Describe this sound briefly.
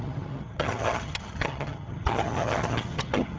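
Skateboard rolling on asphalt with a steady rumble.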